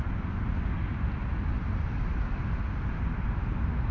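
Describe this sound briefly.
Steady outdoor night ambience on a camera's built-in microphone: a low rumble with a hiss above it and no distinct events.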